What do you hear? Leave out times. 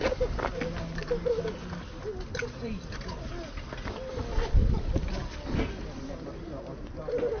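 T-shirts being handled and rummaged through a plastic bag: cloth rustling and plastic crinkling, with scattered small clicks.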